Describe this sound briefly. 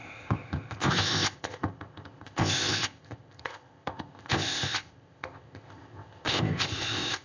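Cordless drill-driver backing out the small screws of an end plate on an automatic-transmission valve body, running in about eight short spurts with pauses between.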